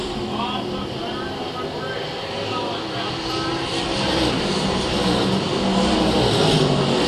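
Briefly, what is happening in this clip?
Distant dirt late model race cars' V8 engines running on the oval, faint.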